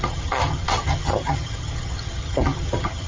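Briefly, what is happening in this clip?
A hand pressing and patting shredded kunafa pastry into a greased aluminium baking tray: short knocks and rustles of the dough and the thin metal tray. They come in two spells.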